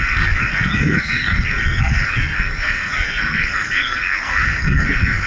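Steady, finely pulsing chorus of calling insects or frogs with scattered short bird chirps, over low rumbling noise that swells briefly twice.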